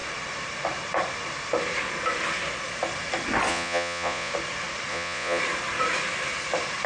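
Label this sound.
stirring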